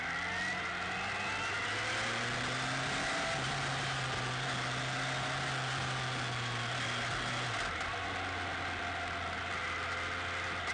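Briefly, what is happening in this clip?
Kawasaki ZX-10R's inline-four engine running under way.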